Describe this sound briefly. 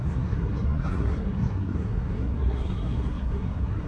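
Outdoor field recording dominated by a steady low rumble, with faint high chirps now and then.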